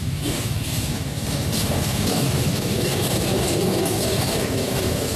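Rice combine harvester engine running steadily, growing somewhat louder about halfway through.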